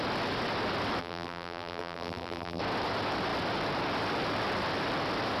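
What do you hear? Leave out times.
AMF-era Harley-Davidson Shovelhead V-twin running steadily at cruising speed, largely buried under wind rushing over the microphone.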